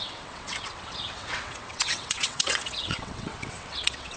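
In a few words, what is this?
water splashing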